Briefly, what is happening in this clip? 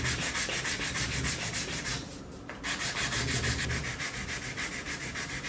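Fine 240-grit sandpaper rubbed by hand in quick back-and-forth strokes over the faces of a small wooden board, smoothing the wood. The strokes come in two runs.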